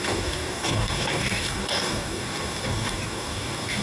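A few light clicks and knocks as a Porsche 944 Brembo brake caliper is handled against the steel mounting tabs on a spindle; the sharpest click comes about two seconds in.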